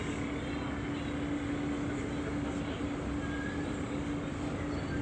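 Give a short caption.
Passenger car ferry's engines running steadily under way: a constant low hum over a steady wash of noise.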